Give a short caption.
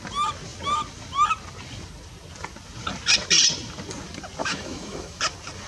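Baby macaque crying.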